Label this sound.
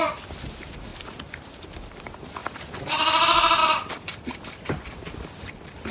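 lamb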